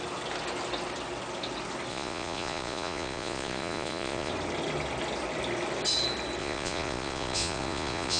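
Steady sound of running water circulating in a 200-gallon aquarium. Three short clicks come in the last few seconds.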